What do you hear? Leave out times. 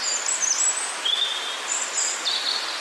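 Forest ambience of scattered high bird chirps and short whistles over a steady hiss.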